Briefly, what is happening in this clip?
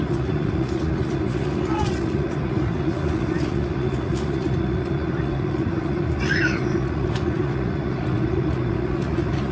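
Steady hum inside a parked Boeing 767's cabin, a low drone with a steady tone above it, typical of the aircraft's air-conditioning running at the gate.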